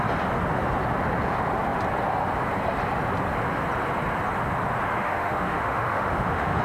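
A 620/720 diesel railmotor set running along the line, giving a steady, even sound of engine and wheels on rail.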